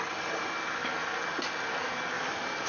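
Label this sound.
light bar motor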